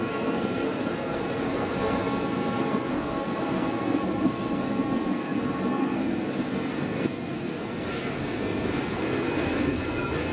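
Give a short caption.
Vintage electric tramcar of the Trieste–Opicina tramway running, heard from inside the passenger car.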